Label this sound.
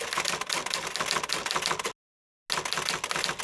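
typewriter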